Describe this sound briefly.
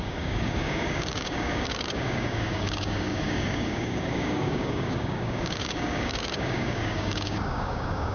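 Cars driving along a city road: a steady rush of engine and tyre noise as the sedans pass.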